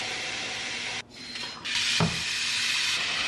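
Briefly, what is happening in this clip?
Water pouring from a swing-arm pot-filler faucet into stainless steel stockpots.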